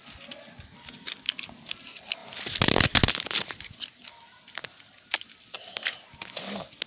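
Light clicks and scrapes of small plastic toy trucks being handled and pushed on a concrete floor. About two seconds in, a loud rustling rub from the recording phone being handled lasts nearly a second.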